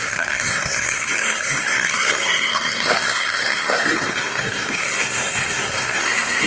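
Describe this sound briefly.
Busy street ambience at night: a steady hubbub of distant crowd noise and traffic.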